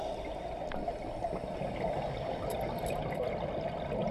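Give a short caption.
A scuba diver's regulator breathing recorded underwater.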